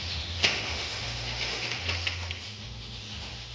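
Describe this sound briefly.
A large brood of baby chicks peeping nonstop, many short high chirps overlapping, with a steady low rumble underneath.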